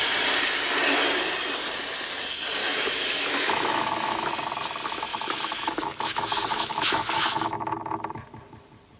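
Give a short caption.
A few short rasping scrapes.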